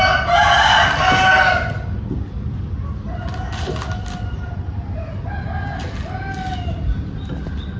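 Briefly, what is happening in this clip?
Rooster crowing.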